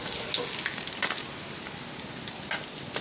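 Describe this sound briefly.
Small vatta fish frying in hot coconut oil.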